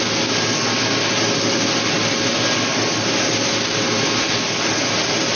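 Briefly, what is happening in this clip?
Gravity-feed spray gun spraying clear coat onto a car panel: a steady hiss of compressed air and atomised paint.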